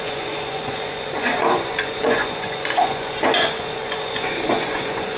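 A steel ladle stirring liquid gravy in a stainless steel pot, giving about five light, irregular metal-on-metal clinks and taps against the pot.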